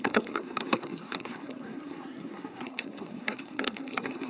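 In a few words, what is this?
hand tool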